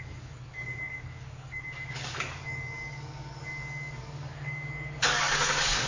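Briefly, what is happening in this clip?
A few clicks and knocks.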